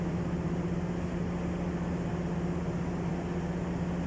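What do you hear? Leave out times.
Steady, even machine hum with a constant droning tone from a passenger train standing idle at the platform.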